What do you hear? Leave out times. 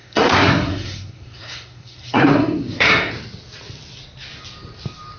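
Hand-lever rubber slipper cutting press being worked: a series of about six heavy clunks with short ringing tails at irregular intervals, as the lever comes down and the die cuts through the rubber sheet.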